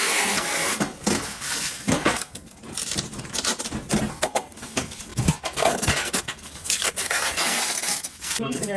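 A saw cutting as an old built-in dishwasher is cut free: a harsh rasping noise in uneven strokes with short breaks, which stops near the end.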